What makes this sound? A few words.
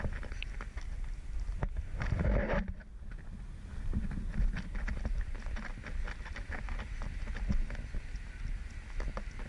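wind noise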